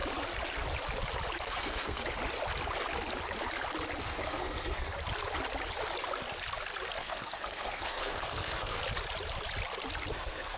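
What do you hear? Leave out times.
Moving water running and lapping, a steady noisy wash.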